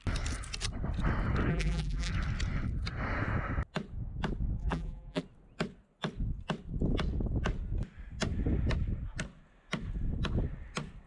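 A steel blade hacking at a dry, dead tree branch: a long run of sharp chopping strikes, about two to three a second for most of the stretch. Wind rumbles on the microphone at times, loudest between the runs of blows.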